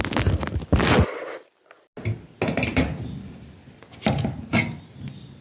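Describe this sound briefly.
A metal wire grill and a wooden snap mousetrap being handled on a wooden tabletop: irregular knocks, clicks and rattles of wire against wood and metal.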